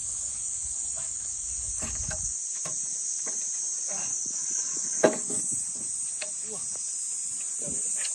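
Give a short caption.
Insects, cricket-like, singing in a steady high shrill band, with scattered sharp wooden knocks and thumps from someone climbing about on timber scaffolding.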